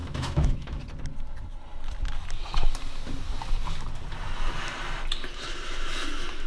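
Camera handling noise as the camera is grabbed and moved about: rustling and scraping against the microphone with scattered knocks, the sharpest about two and a half seconds in.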